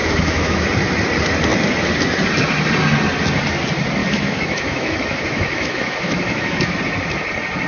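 G scale model train running along its track: a steady rumble and hiss of rolling wheels with scattered sharp clicks, getting somewhat quieter near the end.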